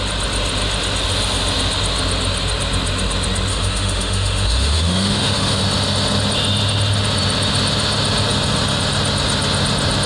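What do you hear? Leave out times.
Heavy diesel engines of an excavator and a dump truck running steadily.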